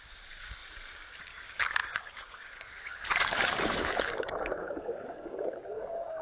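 Pool water splashing around an action camera, which then goes under: loud churning and bubbling heard muffled underwater, with the camera breaking the surface again in a splash near the end.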